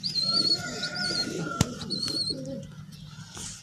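A pigeon cooing low, with three short high warbling chirps from a bird over it and one sharp click near the middle.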